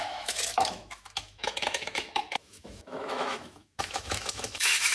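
Sharp cracks of eggs being broken into a bowl, then cheese grated on a metal box grater. Near the end, the loudest sound: a steady sizzle as the egg hits the hot, freshly seasoned cast iron skillet.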